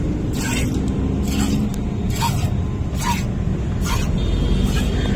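Hand milking a cow: short hissing squirts of milk hitting a steel pot that already holds milk, about one squirt a second, each with a small wet splash. A steady low rumble runs underneath.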